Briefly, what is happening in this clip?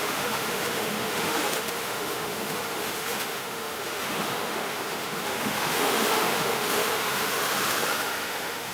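Ocean surf washing onto a sandy beach.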